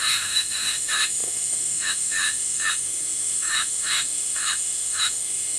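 Electric nail drill running at low speed, about 1000 RPM, with a barrel bit grinding gel base off a fingernail. A steady high whine, with short scratchy grinding strokes about twice a second as the bit touches the nail.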